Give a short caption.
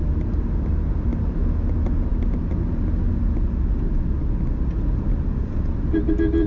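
Steady low rumble of a car driving on a paved road, heard from inside the cabin.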